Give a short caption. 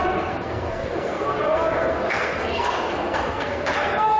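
Voices shouting from a distance in a large echoing hall.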